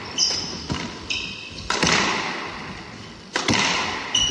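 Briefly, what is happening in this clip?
Squash rally.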